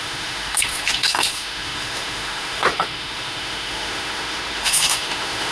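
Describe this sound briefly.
Scattered light clicks and wet squishing sounds of cake batter being worked in a bowl, with utensils now and then tapping the bowl.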